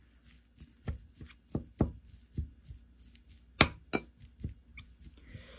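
A spoon stirring fried rice in a ceramic bowl, knocking and scraping against the bowl in a series of irregular clicks.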